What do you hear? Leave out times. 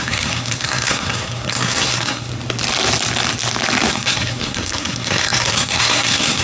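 Clear plastic packaging bags crinkling and rustling as they are handled and opened, louder in patches.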